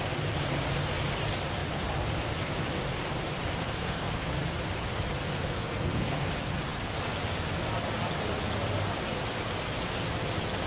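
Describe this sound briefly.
Heavy rain pouring steadily: a dense, even hiss with a low rumble underneath.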